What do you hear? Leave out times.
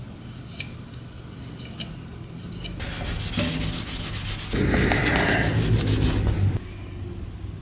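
Hand filing and rubbing on the dagger's handle with a needle file: scraping strokes in several bursts with short pauses, one stretch a run of quick, regular strokes.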